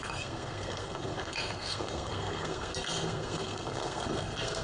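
Thick chili sauce sizzling and bubbling in a nonstick pan while a silicone spatula stirs it, with a few short, sharp scrapes of the spatula against the pan about a second and a half apart.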